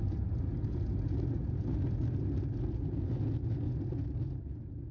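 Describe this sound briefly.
Loud, steady cabin noise of an airliner rolling down the runway after landing.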